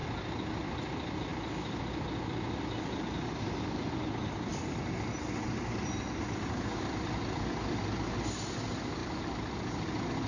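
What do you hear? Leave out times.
Marcopolo Paradiso G8 double-decker coach on a Mercedes-Benz chassis, its diesel engine idling steadily with a faint continuous whine.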